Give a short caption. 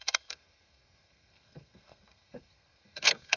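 A string of sharp metallic clicks and clacks from the action of a sporterized Lee-Enfield No. 1 Mk III rifle as it is handled on the bench rest.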